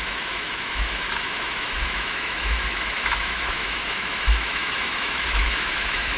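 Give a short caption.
A fast mountain stream rushing over stones: a steady hiss.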